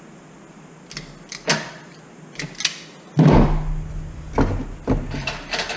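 Scattered light clicks of pliers and wires being worked at a metal light fixture on a workbench, with a louder knock about three seconds in as a tool is set down, then more light clicks.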